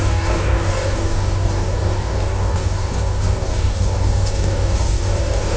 Utena, Lithuania - reeds and motor
whispers amongst the reeds and the distant roar of motor
19 November 2014